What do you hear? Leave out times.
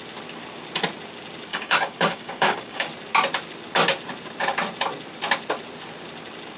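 Hand tools and copper wire clicking and tapping against a metal electrical sub panel as the black feed wire is worked into its terminal lug.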